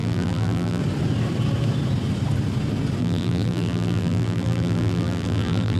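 Steady outdoor background noise with a low rumble, and a few faint, short, high chirps scattered through it.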